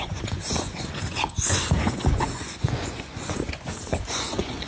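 Cane Corso puppy snuffling and nuzzling at a man's face right up against the microphone, with irregular soft knocks and rustles of movement.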